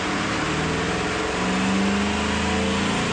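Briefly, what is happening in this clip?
Dodge Durango R/T's 5.7 L HEMI V8 pulling at wide-open throttle on a chassis dyno in stock form, with the stock air box.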